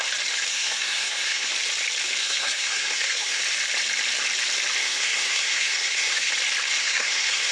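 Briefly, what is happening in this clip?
Unfloured chicken wings frying in hot oil in a deep pot: a steady, crackling sizzle. A few sharp clicks sound over it.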